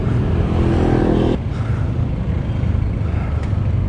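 Wind rushing over a bicycle-mounted camera microphone, with road and traffic noise while riding. A motor vehicle's engine hum sits over this for the first second and a half, then cuts off abruptly.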